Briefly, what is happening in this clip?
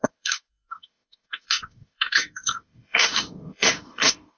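Small pieces of cut glass clicking and tapping as they are picked up and set down on a glass base sheet: a string of short, sharp clicks.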